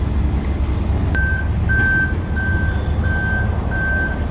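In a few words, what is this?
reversing alarm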